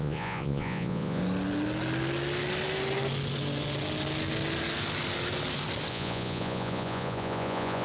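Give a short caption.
High-powered sports car engines on a highway run: a steady engine drone climbs in pitch as the cars accelerate hard, with long loud stretches of engine, wind and tyre rush.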